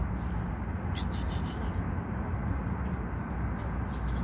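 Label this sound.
ambience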